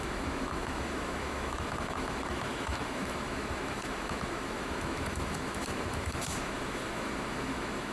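Computer keyboard typing: irregular key clicks while a username and password are being entered, thickest about two to three seconds in, with one louder click about six and a half seconds in.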